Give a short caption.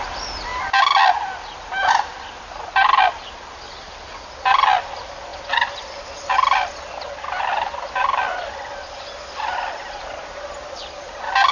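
Common cranes (Grus grus) calling in a flock.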